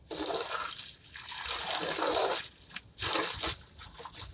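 Garden hose spraying water that splashes onto the ground and plastic chairs. It starts a moment in and surges and briefly drops several times as the stream moves.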